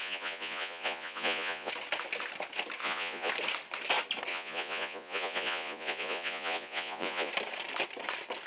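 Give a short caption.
Rainwater leaking through the ceiling, dripping and pattering steadily as a dense crackle of many small drops.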